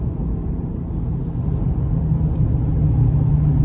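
Steady low rumble of engine and road noise heard inside a moving vehicle's cabin in slow traffic, with a hum that grows slightly louder in the second half.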